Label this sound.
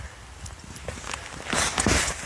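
phone game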